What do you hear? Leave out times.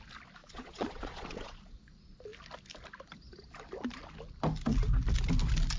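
Handling noise on a fishing kayak: a low rumble with many small clicks and knocks from the spinning rod, reel and hull.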